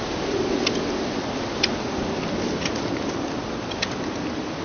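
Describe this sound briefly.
Wood fire crackling.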